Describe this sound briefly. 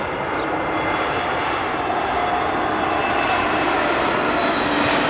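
British Airways Airbus A321neo on final approach.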